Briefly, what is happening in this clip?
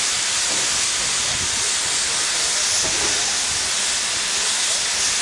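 Steam locomotive blowing off steam through its safety valves: a steady, loud hiss.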